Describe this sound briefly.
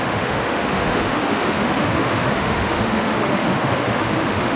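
Creek water cascading in whitewater over rock ledges: a steady rush of falling water.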